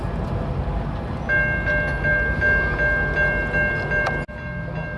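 Railroad grade-crossing warning bell starting to ring about one and a half seconds in, a steady ringing tone pulsing a few times a second as the crossing gates come down over a low background rumble. The sound drops out sharply for an instant about four and a half seconds in, then the bell carries on.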